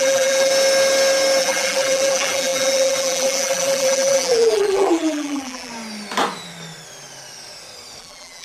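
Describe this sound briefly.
Canister wet-and-dry vacuum cleaner running steadily with a high whine as its hose sucks up crumbs of dried expanding foam from a tabletop.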